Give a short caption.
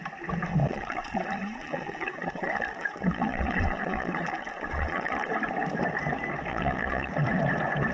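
Underwater sound of scuba diving.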